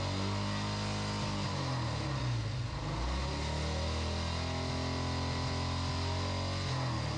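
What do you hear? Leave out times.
1970 Triumph T120R Bonneville's 650 cc parallel-twin engine running at idle with the throttle blipped.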